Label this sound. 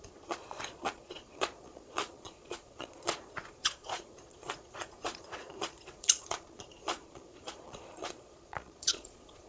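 chewing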